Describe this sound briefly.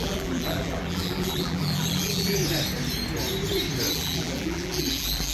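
Caged pigeons cooing, several low rising-and-falling calls one after another, over a steady low hum and the high chatter of other caged birds.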